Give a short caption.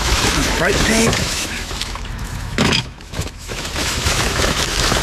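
Rubbish being rummaged through by a gloved hand in a dumpster: plastic bags and wrapping crinkling and rustling, cardboard boxes and bottles shifting, with frequent short knocks.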